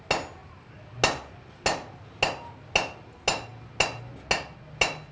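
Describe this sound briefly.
Blacksmith's hammer striking a red-hot iron bar held over a hardy tool in the anvil.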